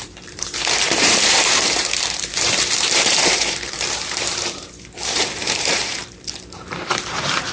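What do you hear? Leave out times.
Clear plastic packaging crinkling and rustling as it is handled and pulled apart, in irregular bursts with short pauses between.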